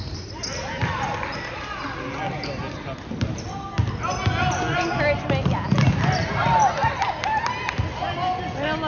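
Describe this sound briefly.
A basketball bouncing on a hardwood gym floor during play, over spectators talking and shouting in a large hall.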